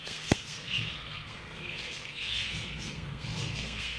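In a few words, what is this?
budgerigar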